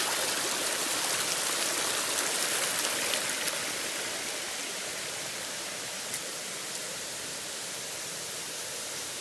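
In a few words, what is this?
stream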